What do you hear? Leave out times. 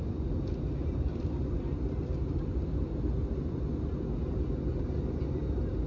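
Steady, deep drone of an Airbus A320's jet engines and rushing airflow, heard inside the cabin during the descent.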